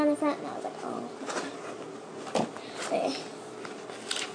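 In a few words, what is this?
notebook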